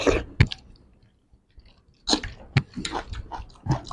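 Close-miked chewing and wet mouth noises from people eating rice with their hands, with short clicks and smacks, and fingers squelching rice on the plates. It opens with a short loud burst of noise, goes quiet for about a second in the middle, then picks up again in a busy run of smacks.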